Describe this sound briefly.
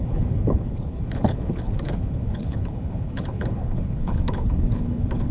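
Scattered small clicks and rustles from hands handling a small live bait fish and a hook while it is hooked through the back, over a steady low rumble.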